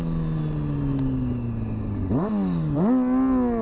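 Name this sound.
motorcycle engine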